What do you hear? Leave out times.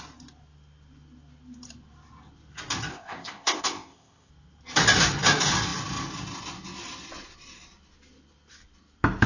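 Metal springform cake pan clattering and scraping against the oven's wire rack as it is pulled out by hand.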